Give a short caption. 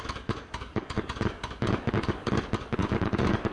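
Fireworks going off in a dense, rapid run of bangs and crackles.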